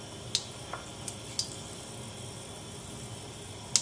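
Mustard seeds heating in oil in a stainless steel pan: a faint steady sizzle with a few sharp, scattered pops as the seeds begin to splutter, the sign that the oil is hot enough for tempering.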